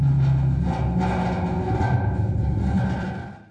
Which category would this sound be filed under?
Sound effects > Other